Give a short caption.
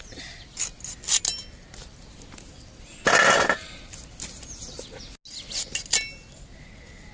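Moringa drumstick pods being chopped against an upright foot-held cutting blade, giving short crisp snaps and light clinks of the blade, some with a brief metallic ring.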